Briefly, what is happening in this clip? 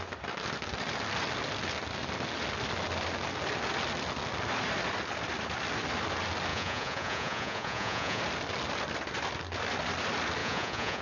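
Massed strings of firecrackers going off in a loud, unbroken barrage of rapid bangs and crackles that runs on without a pause.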